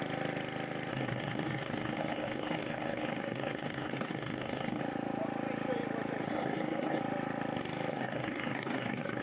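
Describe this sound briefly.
Husqvarna DRT900E rear-tine rototiller's small gasoline engine running steadily. Its note shifts a couple of times but does not stop.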